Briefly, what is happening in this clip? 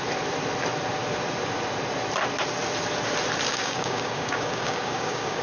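Hands working a walleye's skin loose from the flesh.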